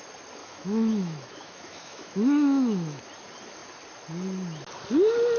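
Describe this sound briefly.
A shallow river runs steadily over stones.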